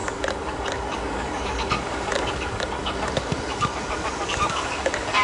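Waterbirds calling: many short, scattered calls over a steady background, a little busier near the end.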